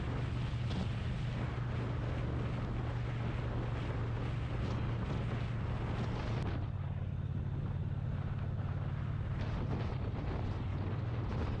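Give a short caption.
Motorcycle engine running steadily at riding speed, a low steady drone under loud wind noise buffeting the microphone.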